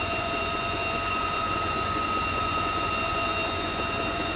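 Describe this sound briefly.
Bell UH-1Y Venom helicopter in flight, heard from inside the cabin with the side door open: a steady drone of its twin turboshaft engines and rotor, with several high steady whining tones over a rushing noise.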